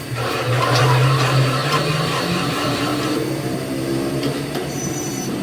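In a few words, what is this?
machine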